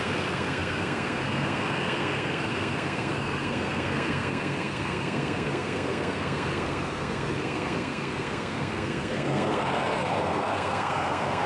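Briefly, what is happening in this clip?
Pressure washer running, its water jet hissing steadily as it blasts grime off a slatted bamboo floor, with a low steady hum underneath.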